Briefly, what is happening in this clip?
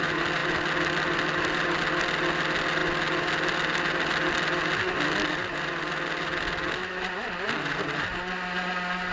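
Radio-controlled powerboat's motor heard from on board, running steadily at speed with water and spray noise.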